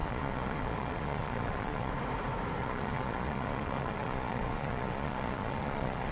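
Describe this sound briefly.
Steady tyre and engine noise of a moving car, heard from inside the cabin.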